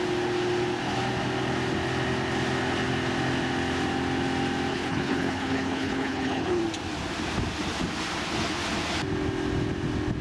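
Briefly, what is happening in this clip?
Motorboat engine running steadily at towing speed, over the rush of water and wind.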